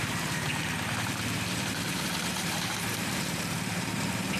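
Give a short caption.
An engine idling steadily, a low even hum, with faint voices in the background.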